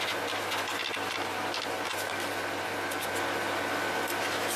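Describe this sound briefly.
Small metal washers and nuts clicking and ticking against each other and the threaded potentiometer shafts as they are fitted and screwed on by hand.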